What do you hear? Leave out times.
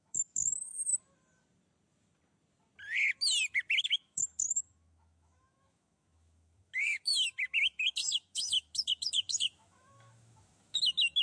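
Orange-headed thrush (anis merah) singing in about eight short bursts of fast, rich warbling, mixed with high clear whistled notes.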